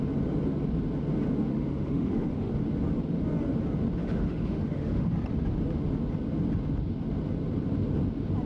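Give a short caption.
Steady low rumble inside the cabin of a Boeing 737-700 taxiing, its CFM56-7 engines running at taxi power.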